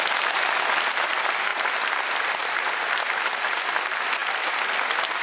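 Concert audience applauding, a steady, dense clapping that greets a performer just introduced on stage.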